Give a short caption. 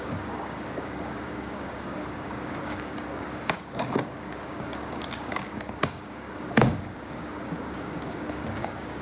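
A large corrugated cardboard shipping box being handled and opened: scattered knocks, scrapes and thumps of the cardboard being turned, its flaps pulled back and the contents shifted.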